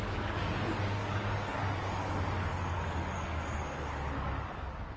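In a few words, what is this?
vehicle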